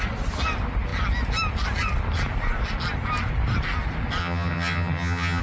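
A flock of geese honking, many short calls overlapping and repeating.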